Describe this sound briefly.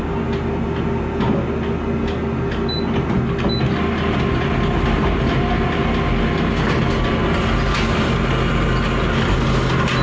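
Office multifunction copier making a single black-and-white copy. A few short high beeps come first.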